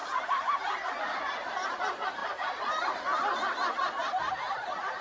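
Laugh track: many people chuckling and giggling at once, a dense, even wash of laughter.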